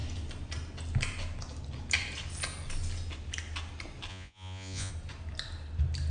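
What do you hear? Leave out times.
Close-miked eating sounds: a person chewing a mouthful of fish curry and rice eaten by hand, with many short, sharp mouth clicks and smacks, over a steady low hum.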